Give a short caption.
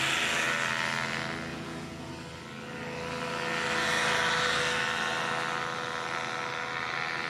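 Paramotor engine and propeller running at climb power, a steady drone.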